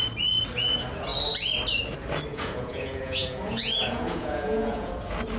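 Canaries calling in the breeding room: repeated short chirps, several of them glides in pitch, coming at irregular intervals.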